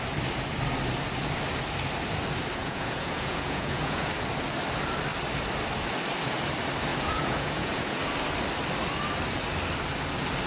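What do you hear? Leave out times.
Steady rain falling: an even hiss that holds the same level throughout.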